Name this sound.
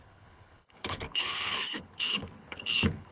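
power drill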